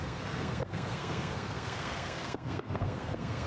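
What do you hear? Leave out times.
Aerial fireworks bursting: irregular sharp bangs of exploding shells over a continuous crackling hiss.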